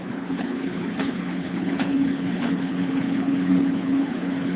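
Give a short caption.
Southern Region diesel-electric multiple unit ('Thumper') running steadily with a low engine hum as the train moves slowly over the rails, with occasional clicks from the wheels over rail joints.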